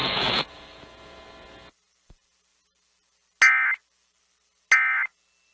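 Weather radio receiver hiss drops off about half a second in and cuts out near two seconds, followed by a click. Then two short, loud bursts of Emergency Alert System SAME data tones, the end-of-message "NNNN" code that closes the alert, about a second apart.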